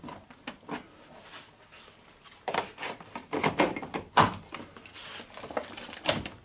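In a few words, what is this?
cordless drill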